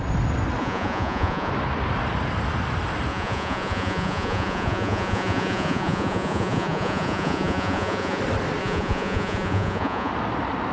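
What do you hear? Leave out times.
Steady road traffic of cars, a van and diesel lorries passing.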